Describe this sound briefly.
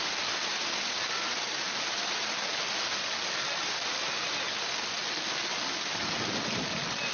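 Heavy rain pouring steadily onto a waterlogged road.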